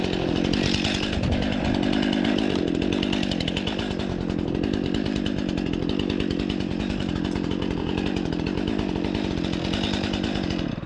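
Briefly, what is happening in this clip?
Chainsaw running high in a poplar: it starts, revs up and down several times.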